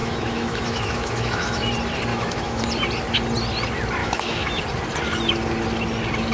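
A flock of small birds roosting in a palm tree, chirping faintly and sporadically, with many short calls scattered throughout. A steady low hum runs underneath, and there is a single sharp click about four seconds in.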